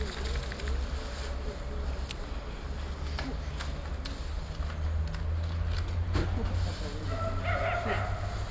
(binaural) some strange sounds coming form around the garbage containers. there was no one inside the place, and it didn't sound like rats. yet a lot of moving sounds were coming from the garbage bins. as if they were alive. i couldn't go inside to check as the room was locked. every once in a while people came to throw away their trash, slamming the door. quiet evening ambience of the housing estate.
22 April 2015, ~21:00